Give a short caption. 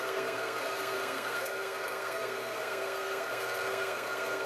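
Drill press running, its twist drill boring the undersized hole in an aluminum block before reaming to half inch.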